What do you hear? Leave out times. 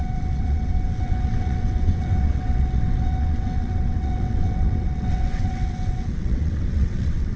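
Ford F-150 pickup driving on a dirt road, heard from inside the cab: a steady low rumble of engine and tyres on the dirt surface.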